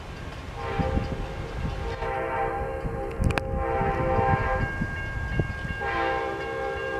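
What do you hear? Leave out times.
Approaching train's multi-note air horn sounding a series of long and short blasts, the grade-crossing warning signal.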